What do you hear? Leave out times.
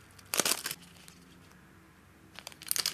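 Clear plastic bags crinkling as they are handled: small heat-sealed pouches and a zip-lock bag of dried hamster snacks, in irregular bursts with short pauses.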